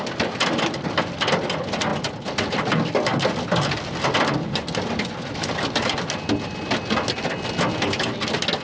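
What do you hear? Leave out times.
Heavy rain pattering hard on a surface close to the microphone, a dense, continuous patter of drops.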